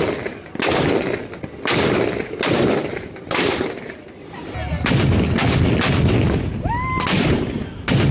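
A battery of Civil War field cannons fires in quick succession, about ten shots, each a sharp boom followed by a rolling echo.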